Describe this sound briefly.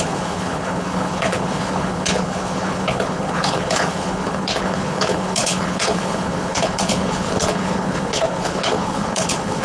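Computer keyboard being typed on: irregular clusters of key clicks, over a faint steady low hum.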